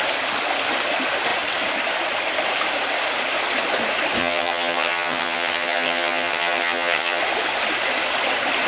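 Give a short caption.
Water of a stream flowing steadily.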